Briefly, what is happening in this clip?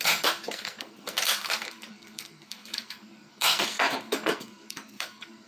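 Scattered sharp clicks and knocks, some in quick pairs, from handling a Nerf Maverick toy blaster and setting plastic water bottles on a small table. A faint steady hum runs underneath.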